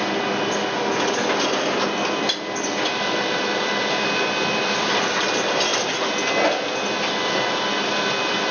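Bookbinding line machinery running: the Muller Martini SigmaTower conveying glue-bound book blocks, a steady mechanical clatter and whir with a few steady whining tones and scattered clicks.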